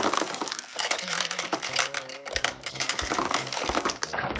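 Rapid clicking and clattering of a plastic toy parking garage being handled: its locked door is worked with a toy key and swung open.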